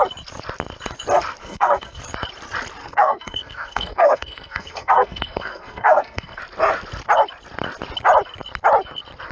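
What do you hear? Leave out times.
Hunting dog baying at a wild boar it has cornered.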